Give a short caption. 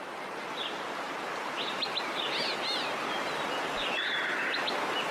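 Forest ambience.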